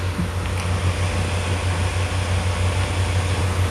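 Steady low hum with an even hiss throughout, like a running fan or air conditioner.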